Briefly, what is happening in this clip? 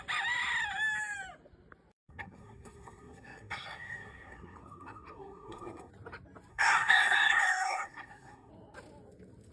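Gamefowl roosters crowing again and again.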